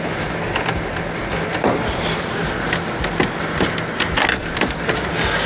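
Plastic front grille of a Mercedes E-Class being worked free of its retaining tabs and lifted out of the bumper cover: a series of irregular sharp plastic clicks and knocks, the loudest pair about four and a half seconds in.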